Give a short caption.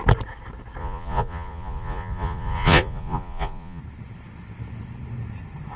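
Steady rush of airflow over an action camera's microphone in paraglider flight, broken by several sharp clicks and knocks.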